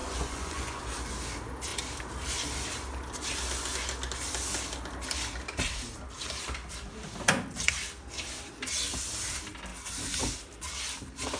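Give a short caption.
Silicone spatula stirring and scraping semolina and jaggery around a nonstick pan.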